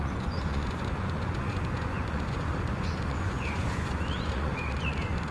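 Steady low rumble of distant traffic, with a few faint, short chirps of small birds scattered through it.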